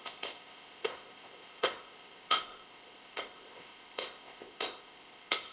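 A spoon clinking against a glass mixing bowl while stirring cornflour and pineapple juice: sharp ringing clicks at a slightly uneven pace, about one every three-quarters of a second, as the spoon strikes the bowl on each turn.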